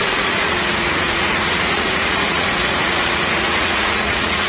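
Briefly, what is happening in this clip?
Steady mechanical din of sawmill machinery and a running forklift engine, with a few very brief breaks.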